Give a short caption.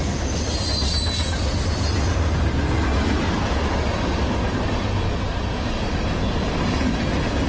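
A freight train's cars rolling past at speed: a steady rumble and clatter of steel wheels on rail.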